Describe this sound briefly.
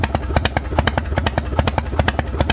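Harley-Davidson Night Train's Evolution V-twin idling steadily through its chrome dual exhaust.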